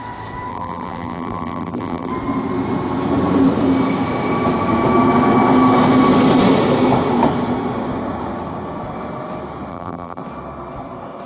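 ČD class 854 diesel railcar and its coaches passing at close range: engine, running gear and wheels on the rails, with a steady whine that rises slightly in pitch. It swells to its loudest about five and a half seconds in as the coaches go by, then fades as the train pulls away.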